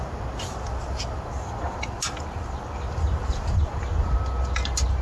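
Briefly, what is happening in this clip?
Wood fire crackling in the firebox of a Pomoly Dweller Max 2.0 tent stove: scattered sharp pops.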